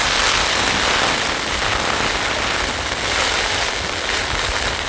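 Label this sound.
rain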